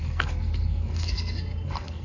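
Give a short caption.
Goats in a herd bleating, two wavering calls.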